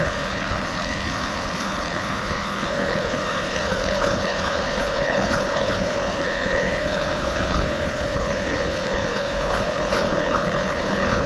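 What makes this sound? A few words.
hair clippers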